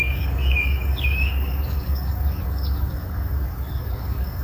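Songbirds calling, with a few clear whistled notes, one sweeping upward, in the first second and a half and faint chirps after, over a steady low rumble.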